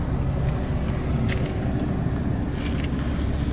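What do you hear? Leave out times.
Steady low hum of a car engine running, heard from inside the cabin with a window open, with a few light clicks scattered through.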